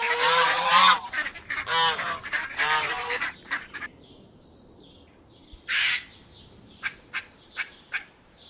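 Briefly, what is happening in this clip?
A flock of flamingos honking.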